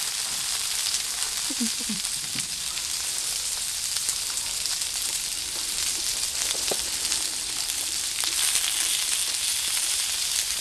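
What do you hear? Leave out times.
Beef short ribs sizzling steadily in a carbon-steel frying pan, with a few light pops.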